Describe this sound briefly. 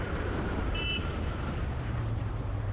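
Royal Enfield Interceptor 650's parallel-twin engine running steadily at cruising speed, with wind and road noise over it from the rider's seat.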